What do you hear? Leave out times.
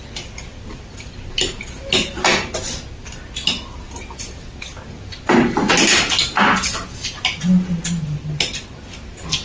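Forks and plates clinking and scraping at a meal: scattered light clicks with a few louder clatters.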